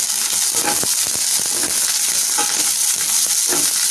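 Sliced onion and green capsicum sizzling steadily in hot oil in a non-stick kadhai on high flame, stirred with a wooden spatula that scrapes and taps against the pan now and then.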